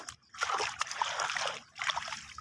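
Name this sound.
splashing water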